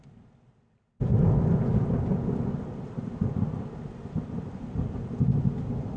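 Thunderstorm sound: a low rumble with rain noise. It fades out, drops to silence about half a second in, then cuts back in suddenly with a loud rumble that swells again several times and slowly dies away.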